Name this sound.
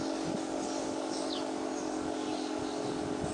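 warning siren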